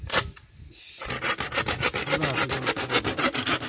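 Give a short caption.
Hand saw cutting through green bamboo: quick back-and-forth rasping strokes in runs broken by short pauses.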